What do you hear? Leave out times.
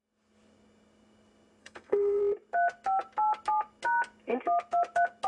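Telephone keypad tones.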